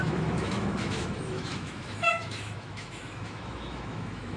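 Steady street and traffic noise, with one short, high-pitched beep just over two seconds in.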